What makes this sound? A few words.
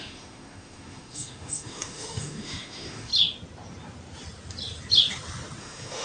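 bird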